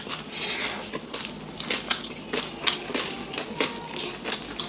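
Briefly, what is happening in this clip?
Crispy fried pork knuckle (crispy pata) skin being bitten and chewed close to the microphone by two people: a continuous run of sharp crunches and crackles.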